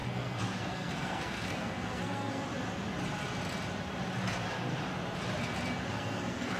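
A steady low mechanical drone with a rushing noise over it, and a faint light knock about four and a half seconds in.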